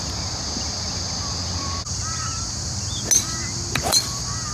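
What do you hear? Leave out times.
Sharp clicks of golf clubs striking balls on a driving range.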